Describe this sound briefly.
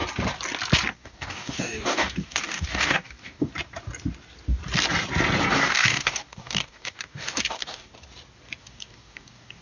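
A self-adhesive patch sheet being handled and wrapped around a cast iron drain pipe with rubber-gloved hands.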